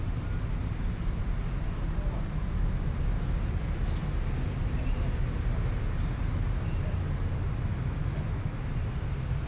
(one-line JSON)
{"title": "Sec., Minquan E. Rd., Zhongshan Dist. - soundwalk", "date": "2014-02-06 18:04:00", "description": "Walking in the underpass, Environmental sounds, Walking on the road, Motorcycle sound, Traffic Sound, Binaural recordings, Zoom H4n+ Soundman OKM II", "latitude": "25.06", "longitude": "121.53", "timezone": "GMT+1"}